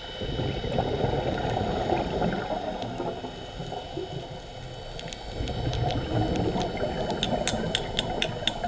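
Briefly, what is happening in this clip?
Scuba diver breathing through a regulator underwater.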